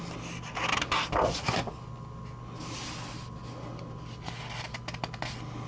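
A coloring book's paper page being turned by hand: a rustle about half a second in that ends in a sharp flap of the page. A few faint light taps of the hand on the paper follow near the end.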